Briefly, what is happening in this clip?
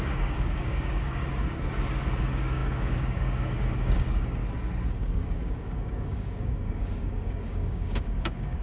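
Car driving along a road: a steady low rumble of engine and tyres.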